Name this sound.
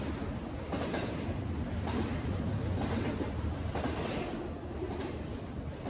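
freight train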